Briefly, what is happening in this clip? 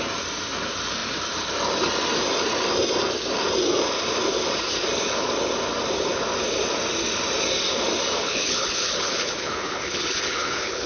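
Wet sandblasting: a pressure washer wand with a sand-pickup blasting nozzle shooting a jet of water and sand against a pickup's steel frame, a steady hiss.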